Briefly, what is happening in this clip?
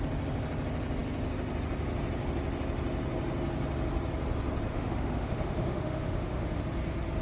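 Cummins diesel engine of a 1998 International 9400 truck heard from inside the cab as the truck is driven and shifted through its 10-speed Spicer gearbox.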